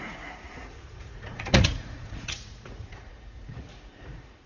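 A house's front door being opened: a sharp clunk about one and a half seconds in, followed by a few lighter clicks.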